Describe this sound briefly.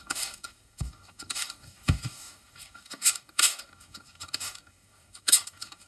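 Small hand-held trigger spray bottle misting an acrylic painting.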